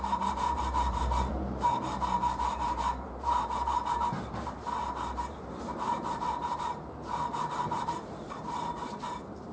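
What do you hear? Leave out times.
Triumph Spitfire valve being hand-lapped into its seat in the cast-iron cylinder head with coarse grinding paste.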